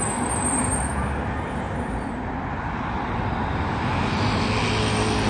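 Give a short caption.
Steady town traffic ambience.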